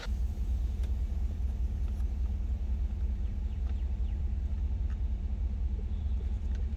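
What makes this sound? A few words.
car engine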